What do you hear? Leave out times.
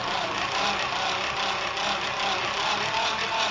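Knife blade grinding against the spinning abrasive wheel of a vintage American Grinder Manufacturing bench grinder.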